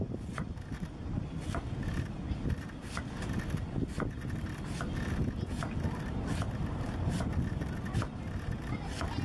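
Large kitchen knife slicing through banana stem pith into thin rounds, each cut ending in a sharp knock of the blade on a wooden chopping block, about one a second, over a steady low rumble.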